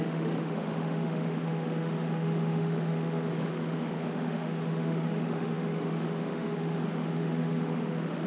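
A steady, unchanging mechanical drone with a constant low hum from the 1955 Chevy's engine bay.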